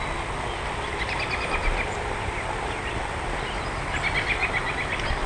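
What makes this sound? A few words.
bird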